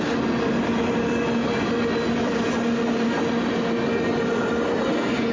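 Freight train of covered hoppers rolling past close by: loud steel-wheel rumble on the rails with a steady humming tone, cutting off suddenly near the end.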